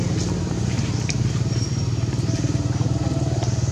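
A small engine running steadily at an even, low idle, with a few faint ticks over it.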